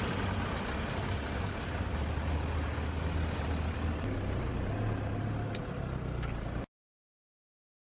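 Outdoor background noise with a steady low rumble, which cuts off suddenly about six and a half seconds in, leaving silence.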